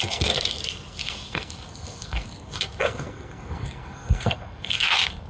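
Irregular small clicks and scrapes of hands working a caulking gun and shifting around the shingles of a roof vent, with a longer scrape near the end.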